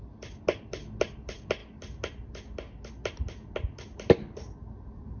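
Small learning button on a 433 MHz wireless relay receiver board pressed eight times in quick succession: a fast run of faint clicks, about four a second, the last one a little louder. Eight presses of the learning button clear every remote paired to the receiver, so they must be paired again.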